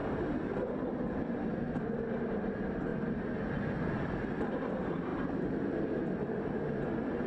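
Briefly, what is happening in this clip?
Roller coaster train running along its steel track: a loud, steady rumble of wheels and rushing air.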